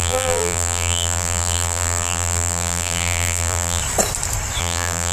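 Rural outdoor ambience: scattered small bird chirps over a steady high-pitched whine and a low rumble. A short, arching call comes about half a second in, and a single sharp knock about four seconds in.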